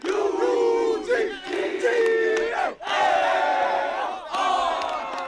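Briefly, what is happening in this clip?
A team of football players shouting a chant together, loud long-held unison calls broken by short pauses.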